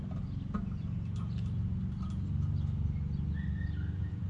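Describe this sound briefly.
Small birds chirping on and off over a steady low hum, with a few sharp clicks.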